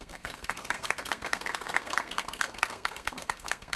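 A small group of people applauding, each clap heard separately.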